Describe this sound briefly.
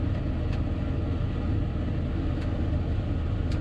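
Hidromek 220 LC excavator's diesel engine running steadily, heard from inside the cab.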